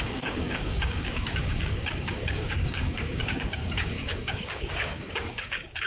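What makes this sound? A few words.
nestling bird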